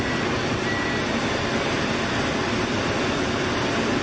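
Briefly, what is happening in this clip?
Loud steady roar of jet engines and ground-vehicle engines on an airfield ramp, with wind on the microphone.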